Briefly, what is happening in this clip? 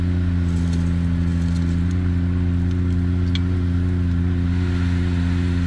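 Diesel engine of a piece of heavy plant running at a steady speed: a constant low drone.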